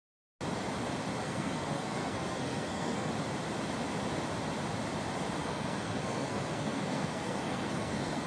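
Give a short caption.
Steady rushing of Cheonjiyeon Waterfall, water falling down a rock face into a pool, with no change in its sound.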